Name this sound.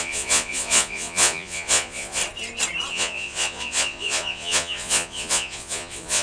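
knife chopping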